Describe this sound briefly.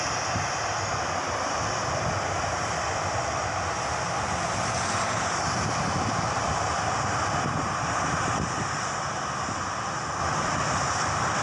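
Jet engines of a Lion Air Boeing 737 running steadily on the runway while it is still on the ground, before its takeoff roll.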